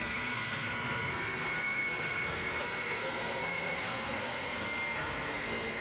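Airbus A320 jet engines at takeoff thrust as the airliner accelerates down a wet runway: a steady, loud rush with a high fan whine that drifts slightly lower in pitch as the aircraft passes.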